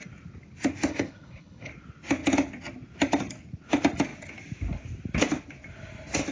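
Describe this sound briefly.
Manual portable typewriter keys clacking one at a time at an uneven pace, some strikes in quick pairs.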